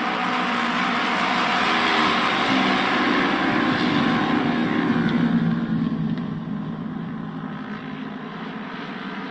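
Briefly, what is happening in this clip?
A pack of Japanese auto race motorcycles running a trial lap of the oval.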